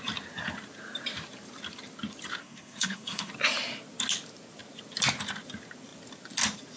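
Plastic LEGO pieces clicking and knocking as a large brick-built model is handled and unfolded, with several sharp clicks spread over the second half amid quiet handling noise.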